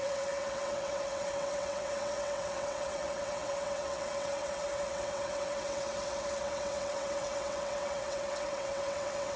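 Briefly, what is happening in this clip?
Shop vac starting up and drawing air through a desoldering pump nozzle held to solder joints on a circuit board.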